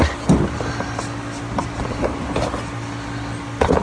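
Light knocks and rubbing as things are handled and set down on a tabletop, with the loudest knock near the end, over a faint steady hum.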